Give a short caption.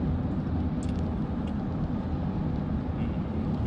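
Steady road and engine noise inside a car's cabin at freeway speed: a loud, even low drone of tyres and engine with a faint steady hum.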